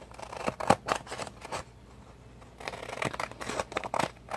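Scissors cutting through stickered paper planner pages: a run of short snips, a pause of about a second midway, then more snips.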